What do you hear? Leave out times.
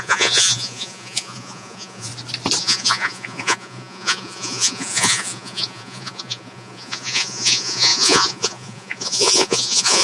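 Glimmer paper and ribbon being handled as the pointed ribbon end is pushed through a punched hole, giving short irregular crackles and rustles.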